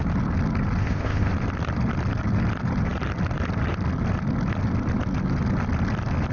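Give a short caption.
Mountain bike riding fast downhill, with wind rushing over the action camera's microphone and the tyres rolling.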